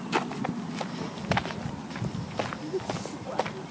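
Footsteps on a dirt path: a faint, uneven series of separate steps, about two a second.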